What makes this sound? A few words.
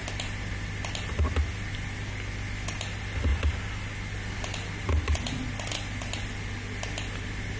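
computer keyboard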